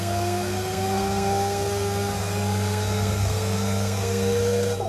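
Rotary deburring brush spinning against the teeth of a helicopter bevel gear: a loud hissing grind with a slowly rising whine. About five seconds in the brush lifts off the gear, the whine falls away and the noise drops sharply, leaving the machine's low hum.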